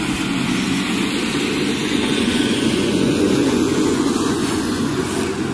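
8 hp single-cylinder diesel pumping-set engine running steadily, driving an irrigation water pump, a little louder about two and a half to three and a half seconds in.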